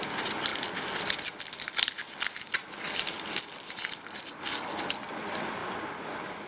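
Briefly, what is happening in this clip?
Dry papery husks of golden berries (cape gooseberries) crinkling, crackling and tearing as they are peeled back by hand, with many small clicks.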